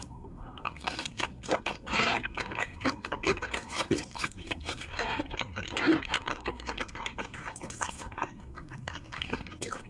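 Close-miked eating sounds of battered fried shrimp in sticky red sauce: the shrimp being dipped and chewed, with rapid wet clicks and squelches from the sauce and the mouth.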